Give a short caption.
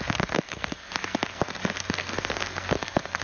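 Heavy rain falling on a flooded street and its pooled muddy runoff: a dense, steady hiss spattered with many sharp drop hits close by.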